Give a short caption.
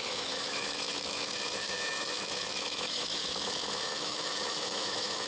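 Personal bullet-style blender switching on and running steadily, blending mint leaves, cumin and yogurt into a drink mixture.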